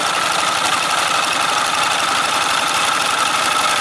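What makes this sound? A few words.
tractor engine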